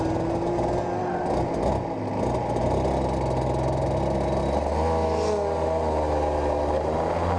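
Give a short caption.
Racing kart's engine heard onboard at speed, running high and steady.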